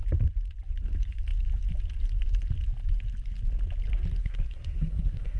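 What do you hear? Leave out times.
Underwater sound picked up by a camera moving through the water over a coral reef: a steady low rumble of water against the camera, with scattered sharp clicks and a few short muffled blips.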